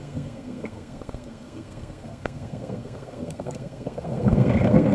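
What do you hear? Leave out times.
Scuba diver breathing out through a regulator underwater.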